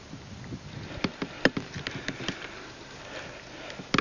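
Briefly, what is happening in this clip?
Footsteps in dry undergrowth: irregular faint cracks of twigs snapping and brush rustling.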